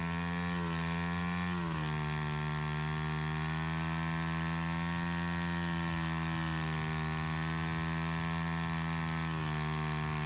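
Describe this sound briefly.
Motorcycle engine running at steady, held revs with an even, continuous tone.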